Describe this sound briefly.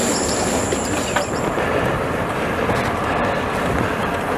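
Steady rushing wind noise with a low rumble underneath.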